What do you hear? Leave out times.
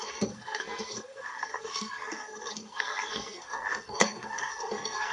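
Wooden spoon stirring hot salt water and lime slices in a ceramic bowl: water swishing with many light clicks and knocks of the spoon, including a few sharper knocks.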